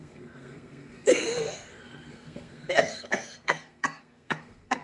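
A person's voice: one drawn-out vocal sound a little over a second in, then from about halfway a string of short, sharp breathy bursts, two to three a second.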